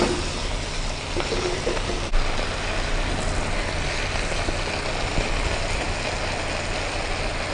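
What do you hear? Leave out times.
Chicken pieces sizzling steadily in oil in a heavy black kadai, frying off the water they have released.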